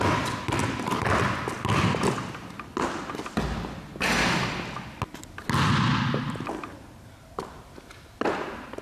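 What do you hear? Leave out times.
Basketball thudding on a hardwood gym floor and hitting the rim and backboard during shooting, about a dozen irregular impacts, each echoing in the large hall.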